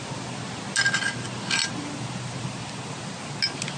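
Garden trowel knocking and scraping against gravel and dirt: a clink with a short scrape about a second in, another clink near two seconds, and a quick pair of clinks near the end, over a faint steady background hum.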